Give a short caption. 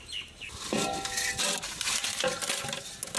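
Whole biryani spices (bay leaves, cinnamon sticks, cloves, cardamom pods, star anise) poured from a steel plate into a large empty aluminium pot, clattering and ticking on the metal bottom. A few short chicken clucks sound among the rattle.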